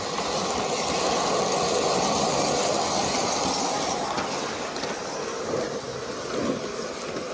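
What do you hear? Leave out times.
G-scale electric model train, a Thomas the Tank Engine locomotive pulling two coaches and two open wagons, running steadily around a loop of track.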